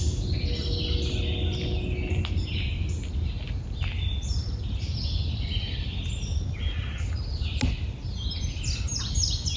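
Several songbirds chirping and trilling in the background over a low, steady rumble, with one sharp click near the end.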